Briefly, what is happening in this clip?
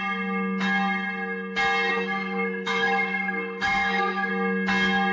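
Church bells swinging and ringing, heard up close inside the belfry.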